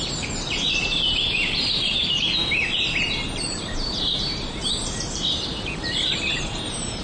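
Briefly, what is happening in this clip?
A dense chorus of many small birds chirping and calling over one another.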